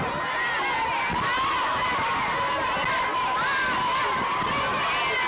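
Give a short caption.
A large crowd cheering and shouting, loud and continuous, with many voices overlapping and a steady high-pitched note running through them.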